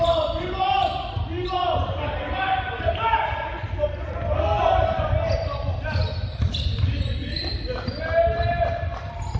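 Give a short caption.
A basketball bouncing repeatedly on a hardwood gym floor during play, with players' voices calling out through much of the time.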